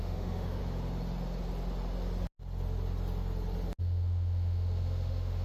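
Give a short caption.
Narrowboat's engine running steadily under way: a loud, even low drone, broken by a few sudden short gaps.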